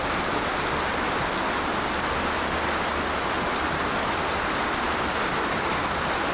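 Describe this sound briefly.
Shallow river running over a gravel and cobble bed: a steady rushing hiss of water through the riffles.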